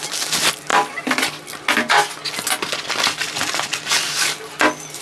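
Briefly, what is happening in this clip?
Packaging being handled as copper water bottles are slid out of cardboard boxes: irregular crinkling of the bottles' clear plastic wrap and rustling cardboard, with scattered small knocks.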